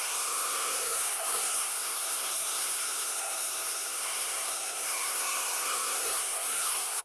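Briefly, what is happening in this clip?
Cordless battery top-handle chainsaws cutting through a log: a high electric-motor whine over chain noise, dipping in pitch as the chain bites into the wood and recovering between cuts.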